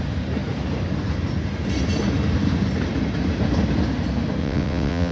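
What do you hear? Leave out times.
Freight train cars rolling past: a steady rumble of steel wheels on rail, with scattered sharp clicks as wheels cross rail joints.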